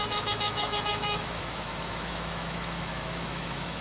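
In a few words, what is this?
truck horn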